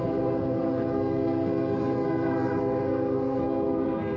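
Locomotive air horn sounding one long, steady chord-like blast over the rumble of the train, warning at a road crossing. The blast cuts off shortly before the end.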